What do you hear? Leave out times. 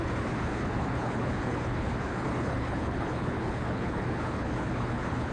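Cessna Skylane's engine and propeller giving a steady drone in cruise flight, with wind rushing over the externally mounted microphone.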